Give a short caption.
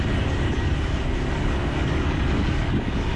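Honda Super Cub C125's single-cylinder four-stroke engine running steadily while the motorcycle is ridden along the road, its exhaust note and road noise unbroken throughout.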